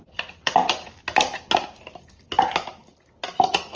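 Chopped sun-dried tomatoes being emptied from a plastic pull-chopper bowl into a crock pot insert: a string of sharp knocks and scrapes as the bowl is tapped and scraped against the pot.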